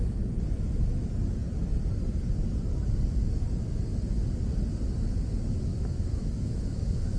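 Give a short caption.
Steady low rumble of city street ambience, even throughout with no distinct events.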